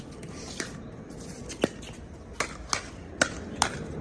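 Pickleball paddles striking a hard plastic pickleball in a fast rally at the net: about seven sharp pops at uneven spacing, several less than half a second apart.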